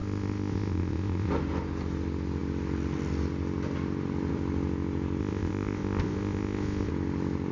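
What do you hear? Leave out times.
Heavy diesel engine of a demolition crawler crane running steadily, with now and then a clatter of breaking concrete and debris.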